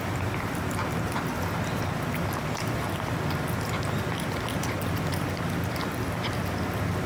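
A domestic cat eating chunky food from a glass bowl: faint, quick, irregular wet smacking and chewing clicks.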